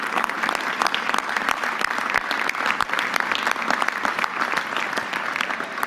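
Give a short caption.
Large crowd applauding steadily, with many individual sharp claps standing out close by.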